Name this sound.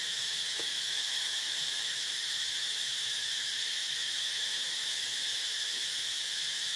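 insects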